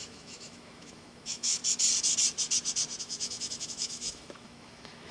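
Coloured pencil scratching on paper in rapid back-and-forth shading strokes, starting about a second in and stopping near the end.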